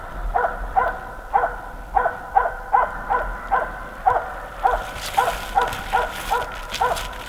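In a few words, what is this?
dog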